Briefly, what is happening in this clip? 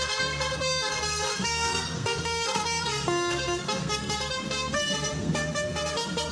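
Multi-tone truck horns playing a fast tune.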